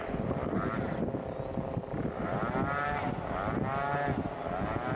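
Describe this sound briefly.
A small aircraft engine droning.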